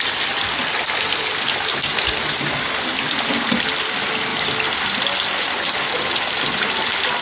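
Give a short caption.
Heavy rain falling on waterlogged ground: a steady hiss of rain with many small drop hits and splashes throughout.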